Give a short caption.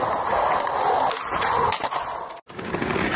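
Skateboards rolling on concrete, with sharp clacks of boards popping and landing tricks, in several short clips cut one after another.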